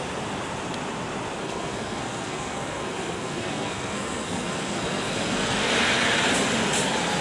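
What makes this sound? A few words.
road traffic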